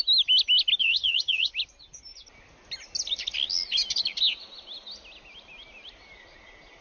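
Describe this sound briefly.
Small songbird singing in bouts of bright, fast chirps and trills.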